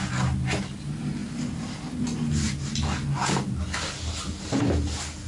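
Handling noise from a Zhiyun Smooth 4 phone gimbal being worked loose and lifted out of its moulded packing tray: soft rubbing and scraping with a few light knocks, the clearest about three and four and a half seconds in.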